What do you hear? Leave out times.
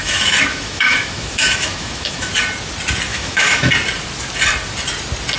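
Metal pointing trowel scraping and clinking against mortar and stone while the joints of a stone wall are pointed, in short, irregular strokes.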